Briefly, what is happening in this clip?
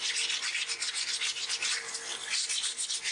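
Wet-sanding a stone dental model with 220-grit waterproof sandpaper by hand.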